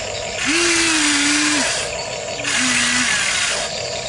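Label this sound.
RC excavator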